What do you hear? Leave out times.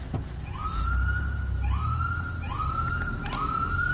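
Emergency vehicle siren sounding in a repeating pattern.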